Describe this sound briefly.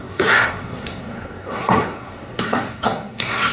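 A metal spatula scraping and knocking against the sides of a metal kadhai while stirring a thick panjiri mixture of roasted flour and sugar.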